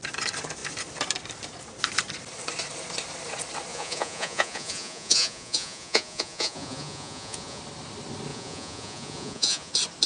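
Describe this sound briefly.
Hot oil sizzling as strips of banana blossom deep-fry in a steel wok, while a slotted steel spatula scrapes and clinks against the wok and a wire-mesh strainer as the fried pieces are scooped out.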